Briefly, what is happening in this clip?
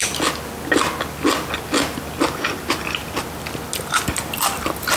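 A person chewing and biting food close to the microphone.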